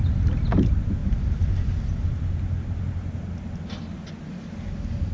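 Wind buffeting the camera microphone: a low, steady rumble that eases off about four seconds in and then builds back, with a few faint ticks.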